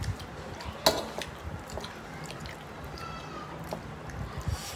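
Close-up eating sounds of someone eating mutton biryani: wet chewing and lip smacks, with a sharp click about a second in.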